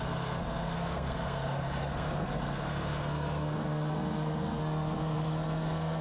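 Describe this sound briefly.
Archive Motor AM60 125cc motorcycle engine running at a steady cruising speed in a road tunnel, over road and wind noise.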